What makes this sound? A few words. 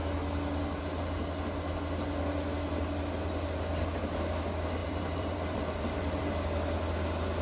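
bulldozer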